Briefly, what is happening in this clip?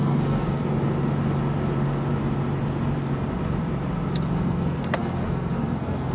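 Turbocharged Scion FR-S's 2.0-litre flat-four engine running under steady cruise, heard from inside the cabin together with road noise. The engine note shifts a little in pitch now and then as the speed changes.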